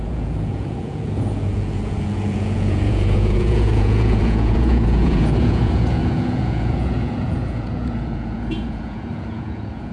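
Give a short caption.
A motor vehicle passing close by.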